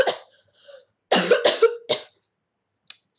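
A young girl coughing hard in two bouts, the first about a third of half a second in and the second just before one and a half seconds in, each a few harsh coughs close together. The coughing comes from a cold.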